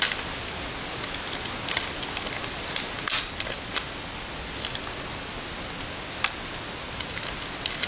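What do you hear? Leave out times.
Someone working at opening a stubborn Pokémon card pack.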